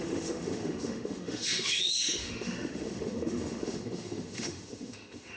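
Cat exercise wheel rolling with a steady low rumble as a Bengal cat runs in it, the rumble starting at once and dying away near the end. A short, high squeak sounds just before the middle.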